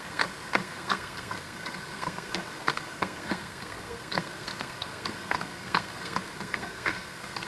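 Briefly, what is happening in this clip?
Modified Miele W1 toy washing machine running a rinse, with water in the drum as it turns.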